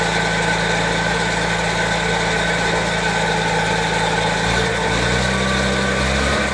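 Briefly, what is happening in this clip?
Case Ingersoll 226 garden tractor's 16 hp Onan engine running steadily, with the front snowblower engaged and its auger, rebuilt jackshaft and pulleys spinning free with no snow load.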